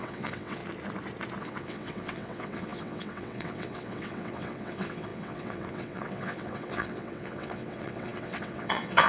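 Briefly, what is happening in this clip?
Vegetable soup simmering and bubbling in a stainless steel pot while a spoon stirs leafy greens into the broth, with light scraping and ticks.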